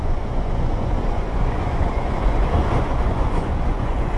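Riding noise on a moving BMW motorcycle: steady wind rumble on the microphone, with engine and road noise under it.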